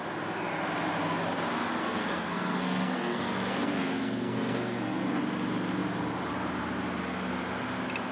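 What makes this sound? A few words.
traffic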